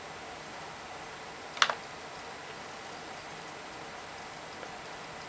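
A single short click from a netbook's touchpad button, about two seconds in, over a faint steady hiss.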